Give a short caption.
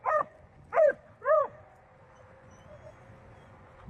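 Dog barking in play: a quick run of five short barks.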